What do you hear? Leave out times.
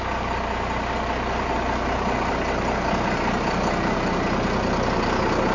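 First-generation Dodge Ram 250 pickup's engine running as the truck backs out and drives off.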